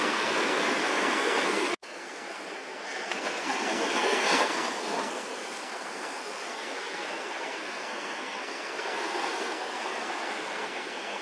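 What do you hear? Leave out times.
Ocean surf: small waves breaking and whitewater rushing in a steady wash.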